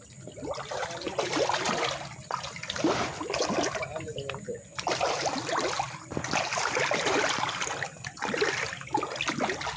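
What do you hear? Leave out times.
Caged tilapia splashing at the water surface, in irregular bursts with short lulls between them.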